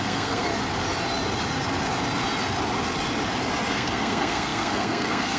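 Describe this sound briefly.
Intermodal freight cars (empty well cars and trailers on flatcars) rolling past at speed: a steady, loud rolling noise of steel wheels on rail with clatter over the joints.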